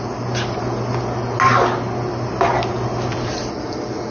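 A plastic ladle stirring curry in a wok, knocking sharply against the pan about one and a half seconds in and more lightly a second later, with another small knock near the end. A steady low hum runs underneath.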